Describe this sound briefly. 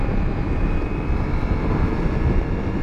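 2024 Ducati Multistrada V4S's V4 engine running under way and picking up speed, with a steady rush of wind and road noise over the microphone.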